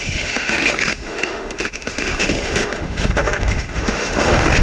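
Crampon footsteps crunching irregularly on glacier snow and ice. A low rumble grows louder near the end.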